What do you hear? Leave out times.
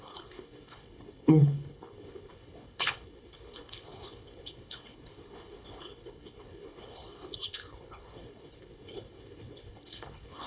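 Close-miked chewing of a garlic shrimp dipped in alfredo sauce, mouth closed, with small wet clicks and smacks scattered throughout.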